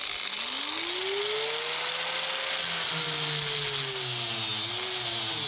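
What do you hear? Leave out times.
Handheld angle grinder starting up and running at speed, its pitch sagging and recovering several times as it is worked against metal.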